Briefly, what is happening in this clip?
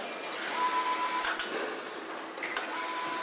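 Car assembly line noise.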